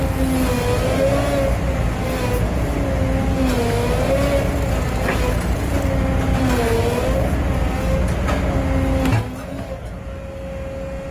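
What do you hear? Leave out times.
Hydraulic pile cropper and the machine powering it running under load: a low rumble with a steady whine that wavers up and down in pitch as the four rams squeeze a 630 mm concrete pile.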